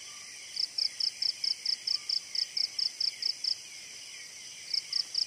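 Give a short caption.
Night forest chorus: a steady high buzz of insects.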